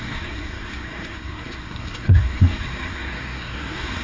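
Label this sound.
motorcycle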